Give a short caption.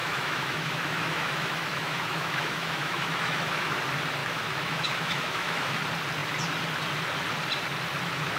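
Steady rushing of a flowing stream.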